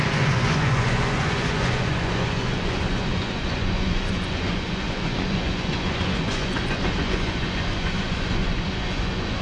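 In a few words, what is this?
train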